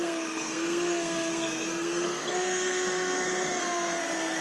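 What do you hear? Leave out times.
Handheld electric rotary tool running at high speed against a metal coolant pipe, a steady whine that dips and wavers in pitch as the bit bears on the metal.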